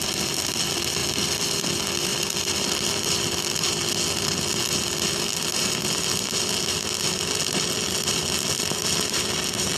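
Stick (arc) welding with 1/8-inch 7018 electrodes at around 130 amps: the arc gives a steady crackling sizzle, full of fine pops, as a bead is run on steel plate.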